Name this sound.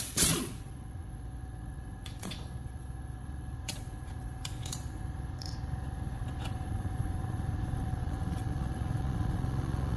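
ratchet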